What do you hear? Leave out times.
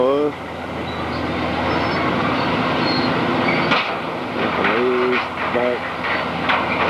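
An excavator with a grapple working a heap of demolition scrap steel: steady machine noise with scattered metallic knocks. Short stretches of indistinct talk come and go.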